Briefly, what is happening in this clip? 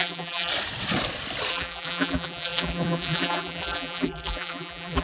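Gear being rummaged through in a small boat's storage compartment: irregular knocks, clunks and plastic rustling as items are moved and pulled out.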